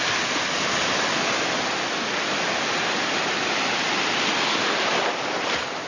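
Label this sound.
waves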